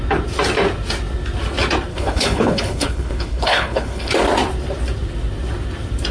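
Rummaging through a paper bag and things on a dresser: a scatter of light knocks, clunks and rustles, the loudest about four and a half seconds in.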